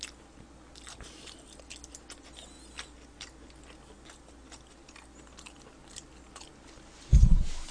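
A person chewing a mouthful of food close to the microphone, with many faint wet mouth clicks. About seven seconds in comes one loud, low, dull thump.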